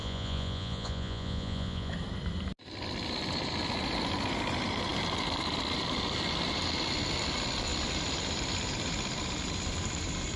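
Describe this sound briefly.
Regner Class A Climax live-steam garden-railway locomotive and its log train running along the track: a steady hiss with rolling wheel rumble.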